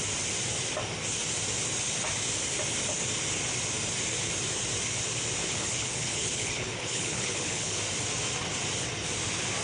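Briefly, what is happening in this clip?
Compressed-air paint spray gun hissing steadily as it sprays black paint onto a sewing machine body casting, with a few brief breaks in the hiss.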